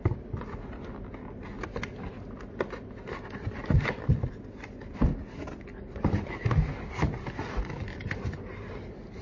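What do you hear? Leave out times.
Cardboard boxes and flaps being pulled and shifted inside a packed shipping carton: irregular knocks, scrapes and rustles of cardboard against cardboard.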